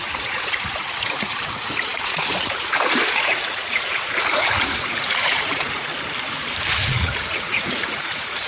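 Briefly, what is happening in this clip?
Shallow rocky river flowing steadily.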